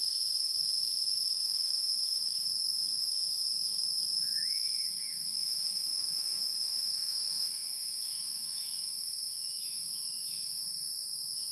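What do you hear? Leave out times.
Steady, shrill chorus of insects.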